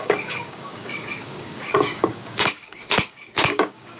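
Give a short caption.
Pneumatic nail gun firing into pallet-wood slats.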